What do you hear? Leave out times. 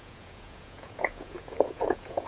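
Close-miked chewing of wide Chinese glass noodles in spicy sauce: a steady run of short, irregular mouth clicks and smacks.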